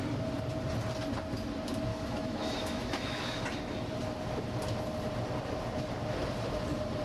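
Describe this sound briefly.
Tatra T4D tram running along street track, heard from the driver's cab: a steady low rumble of wheels on rail with a motor whine that slowly falls in pitch.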